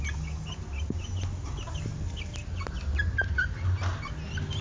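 Young Burmese (Birma) chickens, about two months old, calling in many short, high peeps and soft clucks, with a few sharp clicks among them.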